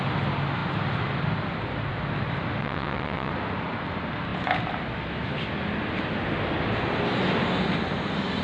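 A steady machine drone, with a couple of faint clicks about halfway through.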